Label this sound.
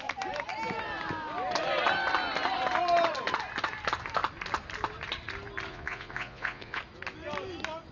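bat and crowd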